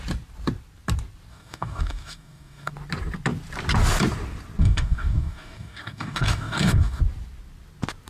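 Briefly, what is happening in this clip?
Rear seatbacks of a Seat Leon ST estate being released and folded down flat: a run of clicks from the seat catches and handling.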